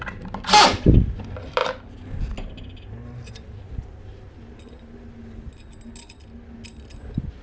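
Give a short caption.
Metal table-frame pieces and screws clinking and knocking on a tabletop during assembly.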